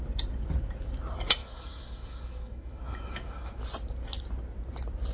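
Close-up eating sounds of two people eating noodles: chewing and mouth noises, with scattered small clicks of a fork and chopsticks on plates. A single sharp click about one and a half seconds in is the loudest sound.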